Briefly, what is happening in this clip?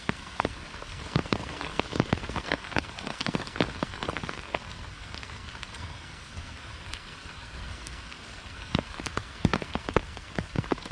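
Steady monsoon rain falling.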